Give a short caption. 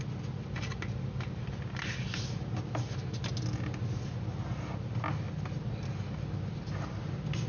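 Square origami paper being folded and creased by hand on a wooden table: rustling with scattered sharp crinkles and clicks as the creases are pressed.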